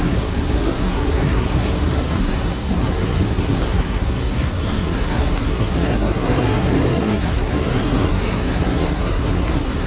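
Wind buffeting the microphone over the steady wash of open-sea waves, heaviest in the low rumble, with no distinct events.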